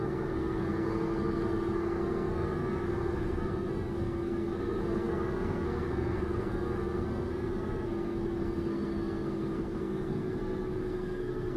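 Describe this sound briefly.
Engine of a 1996 Mercedes-Benz O405N2 city bus running steadily, a continuous hum whose pitch drifts slightly up and down.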